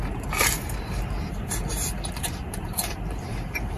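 Chewing a mouthful of crispy pizza crust: soft, scattered crunching and scraping over a low steady rumble in a car cabin.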